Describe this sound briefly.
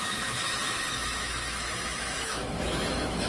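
CNC lathe with a live end-face milling tool cutting brass: a steady hiss with a faint high whine.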